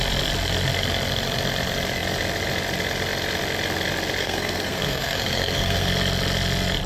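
Small electric motor and gearing of a homemade RC tractor driving its spinning rotavator, a steady mechanical whir with a gear whine. It grows a little louder about five seconds in and stops abruptly at the end.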